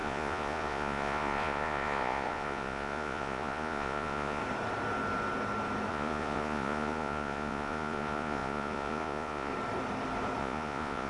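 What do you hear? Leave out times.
Running sound inside a Nagoya Municipal Subway N3000-series train with a Toyo IGBT-VVVF inverter: a steady rumble of the wheels on the rails, with thin high whines from the traction motors and inverter that drift slowly lower.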